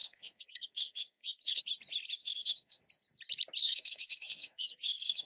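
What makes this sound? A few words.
songbird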